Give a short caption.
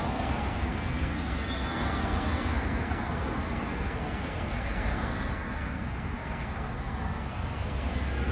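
Road traffic on a busy street.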